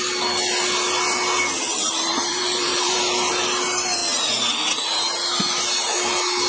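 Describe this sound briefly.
Jobsite table saw running with a steady whine.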